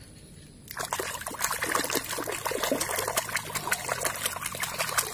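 Water trickling and splashing as a muddy toy animal figure is washed clean, starting about half a second in.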